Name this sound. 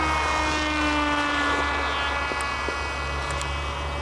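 RC plane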